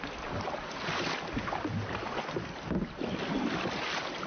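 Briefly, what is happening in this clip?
Double-bladed kayak paddle strokes.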